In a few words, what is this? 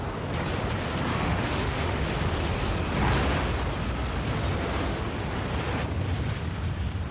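earthquake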